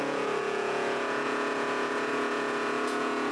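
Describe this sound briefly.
Cosworth BDG 2-litre four-cylinder racing engine with Lucas mechanical fuel injection running on a test-bed dynamometer, held at steady speeds.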